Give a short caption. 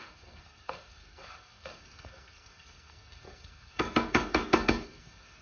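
Spatula scraping and tapping as chopped vegetables go into a frying pan, over a faint sizzle of frying.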